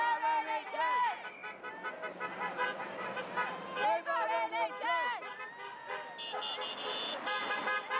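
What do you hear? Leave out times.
Car horns honking repeatedly from passing traffic, several horns overlapping and sounding again and again, with voices of the crowd mixed in.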